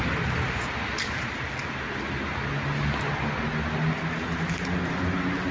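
Low rumble of a distant vehicle, with a hum that rises slowly in pitch and a few light clicks.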